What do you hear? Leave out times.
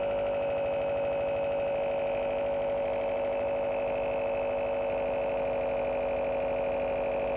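12 V mini tyre-inflator air compressor running steadily while it pumps up a motorbike tyre, with a strong, even mid-pitched tone.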